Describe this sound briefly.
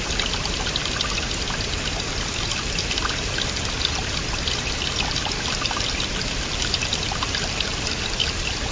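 Shallow rocky creek trickling and babbling steadily over stones and pebbles, with small splashing ticks throughout.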